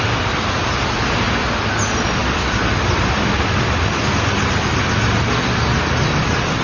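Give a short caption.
Steady background rumble and hiss.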